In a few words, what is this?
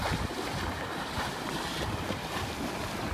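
wind noise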